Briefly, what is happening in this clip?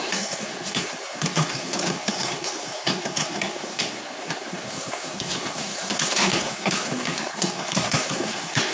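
Himalayan kittens playing with a crumpled foil ball.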